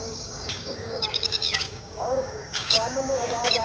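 Countryside ambience: bird chirps, including a quick trill about a second in, over a steady high-pitched buzz, with wavering animal calls underneath.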